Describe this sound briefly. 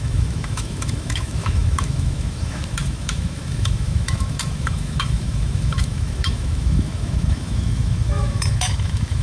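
Metal spatula and spoon stirring and scraping a chopped eel mixture in a metal wok, giving scattered irregular clicks and clinks of metal on metal, with a light sizzle from the frying. A low steady rumble runs underneath.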